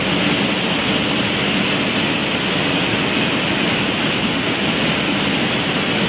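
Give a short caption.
Buckwheat grading and shelling machinery running: a steady, even rushing noise that does not change.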